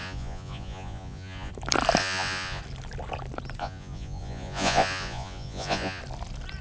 Bernières-sur-Seine, France - Blowing bank
On the Seine bank, there's a little hole in the ground. With waves, curiously the hole is blowing. It's like it were alive.
21 September 2016